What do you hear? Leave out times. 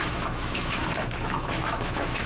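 Cat's Meow battery-powered cat toy running under its fabric cover: a faint whine with irregular clicks and fabric rustles.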